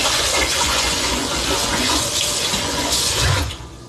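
Kitchen faucet running in a steady stream, then turned off near the end.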